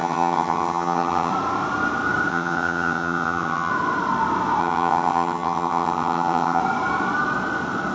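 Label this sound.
siren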